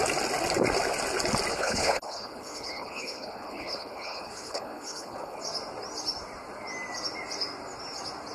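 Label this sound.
bird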